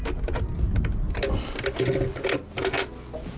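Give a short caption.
A cockpit seat locker lid on a sailing yacht being handled and lifted open: a series of clicks and knocks from the lid and its hinges.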